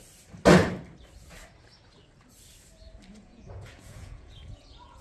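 A single loud thump or bang about half a second in, followed by a few faint knocks.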